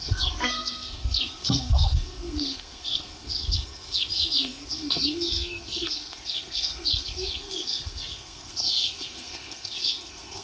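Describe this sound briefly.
Small birds chirping continuously in many quick high notes.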